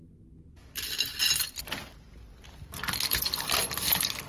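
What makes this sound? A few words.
keys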